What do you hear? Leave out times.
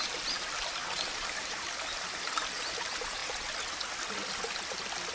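Steady water noise: a dense, even hiss with many small ticks like falling drops.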